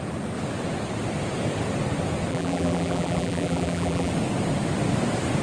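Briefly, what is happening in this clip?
Ocean surf.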